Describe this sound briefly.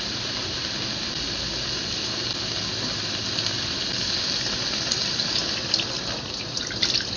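Chicken and tomatoes sizzling steadily in a hot wok.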